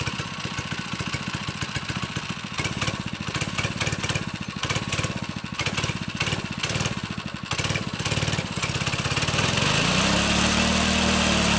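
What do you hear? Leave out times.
Manco Thunderbird mini bike's 79cc engine pull-started, catching at once and idling.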